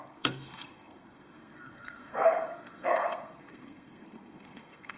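A dog barks twice in quick succession, about two and a half seconds in, with a sharp click shortly before.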